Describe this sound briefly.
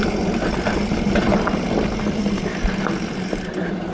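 Specialized Fuse 27.5+ mountain bike rolling along a dirt trail: steady tyre and riding noise with scattered clicks and rattles from the bike.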